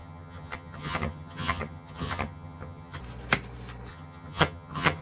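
A ceramic chef knife slicing an onion on a plastic cutting mat, the blade knocking down onto the mat at an uneven pace of about two strokes a second. The sharpest strokes come in the last two seconds.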